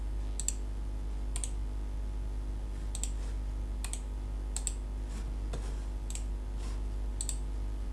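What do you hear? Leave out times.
Computer mouse clicking, about a dozen sharp clicks at irregular intervals over a steady low hum.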